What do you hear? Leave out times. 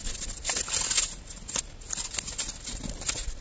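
Torn strips of coloured paper rustling as they are woven over and under one another and pressed flat by hand, in short irregular rustles.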